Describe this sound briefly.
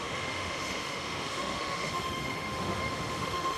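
Boeing B-52 Stratofortress's eight TF33 turbofan jet engines running on the ground: a steady high jet whine over a rushing hiss.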